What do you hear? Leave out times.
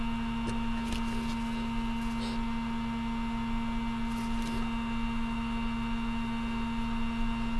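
A steady electrical hum with a few faint clicks and taps.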